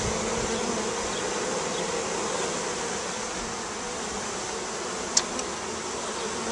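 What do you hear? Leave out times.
A wild honey bee colony buzzing as a steady hum, the bees smoked back and clustered on their exposed comb.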